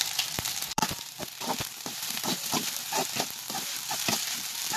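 Fried rice sizzling in hot oil in a wok over high heat, with a perforated metal spatula scraping and clicking against the pan again and again as the rice is tossed and stirred.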